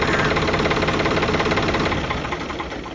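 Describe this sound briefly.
Frog caught in a snake's jaws giving distress calls.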